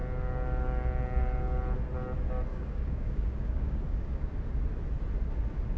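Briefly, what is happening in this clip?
Steady low engine rumble.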